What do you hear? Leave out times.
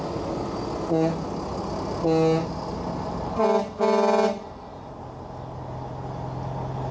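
Heavy trucks driving past with their diesel engines running, swelling as one goes by.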